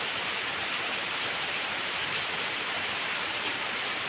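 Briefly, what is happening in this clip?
Heavy downpour: steady rain hissing on the roofs and water pouring off the roof edges, splashing onto the ground.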